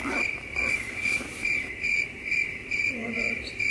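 A cricket chirping steadily, an even run of short high-pitched chirps about two to three a second.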